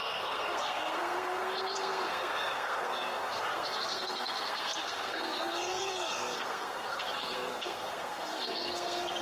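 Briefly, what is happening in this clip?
Several songbirds singing in a dawn chorus: high rapid trills and clear whistled phrases, with short low hooting notes, over a steady background hiss.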